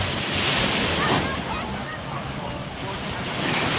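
Ocean surf washing onto a beach, rising and falling, with wind buffeting the microphone.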